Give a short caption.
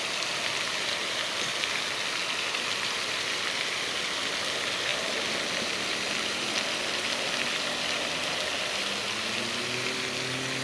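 Steady rushing hiss of water spray from a pond fountain.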